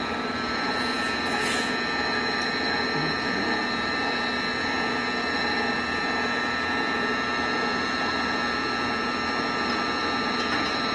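Hardinge HLV-H-EM toolroom lathe running at a steady speed: an even machine hum with several constant whining tones. A light click about one and a half seconds in.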